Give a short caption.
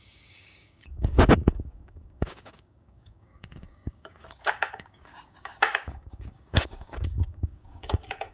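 Hard plastic lantern parts handled by hand: a string of separate clicks, taps and knocks as the base's battery cover is taken off and the base is twisted back on.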